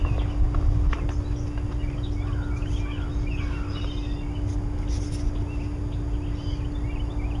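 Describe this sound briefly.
Small birds chirping over and over.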